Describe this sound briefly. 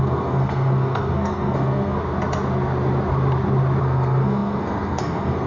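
Stainless steel tiffin containers clinking as the tiers are stacked and clamped together: scattered sharp metal clinks.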